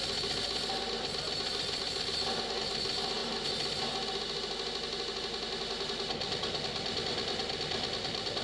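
Metal drum solo on a full drum kit: a dense, unbroken stream of rapid bass-drum strokes under a steady wash of cymbals.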